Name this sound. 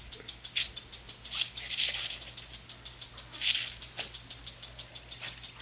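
sprinkler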